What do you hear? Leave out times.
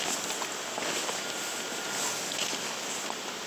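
Steady rush of a small river's flowing water, with a few brief faint clicks from gravel and handling.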